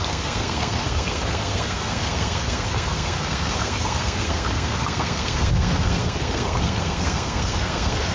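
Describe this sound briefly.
Tiered garden water fountain running, water splashing and trickling steadily from bowl to bowl.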